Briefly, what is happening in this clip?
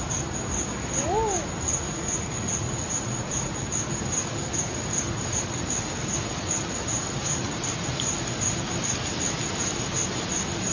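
A steady chorus of insects trilling at a high pitch with a fast pulse.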